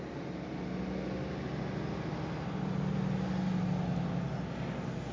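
City street traffic, with a large vehicle's engine running close by; its low hum grows louder about three seconds in and eases off near the end.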